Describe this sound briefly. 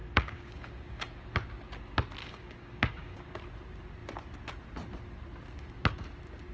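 Basketball bouncing on asphalt.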